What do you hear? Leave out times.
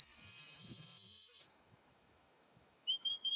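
Shepherd's whistle giving commands to a working Border Collie.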